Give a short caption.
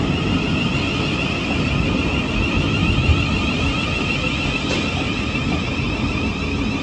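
Electric multiple unit running along the platform.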